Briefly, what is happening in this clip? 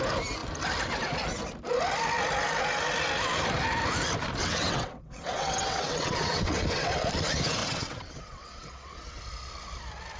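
Traxxas TRX-4 Sport RC crawler's electric motor and gear train whining, the pitch wavering up and down as the truck climbs, with its tyres crunching and cracking on crusted snow and ice.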